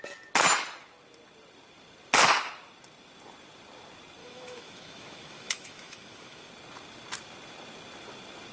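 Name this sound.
gunshot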